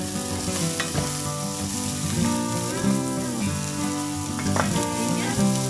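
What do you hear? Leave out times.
Chopped onion and garlic sizzling steadily as they fry in coconut oil in an enamelled pot, stirred with a spoon that clicks and scrapes against the pot now and then.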